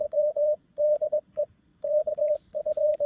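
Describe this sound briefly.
Xiegu G90's Morse code sidetone as the operator sends CW on a paddle key: a single steady pitch keyed on and off in dots and dashes over silence, the receiver muted while transmitting.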